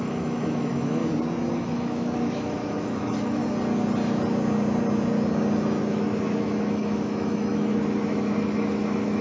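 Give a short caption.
Leblond Regal engine lathe running under its three-phase electric motor, giving a steady machine hum.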